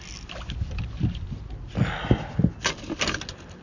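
A short splash of water, then several hollow knocks on an aluminium boat hull, as a hooked bream is netted at the side of the boat.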